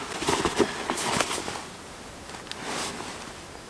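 Rustling and handling noise from a jacket and chest pack being fiddled with by hand, in irregular bursts through the first second and a half, then quieter, with one more brief rustle about three seconds in.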